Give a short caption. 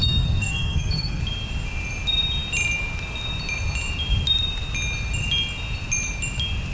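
Wind chimes ringing continuously, their struck tones overlapping.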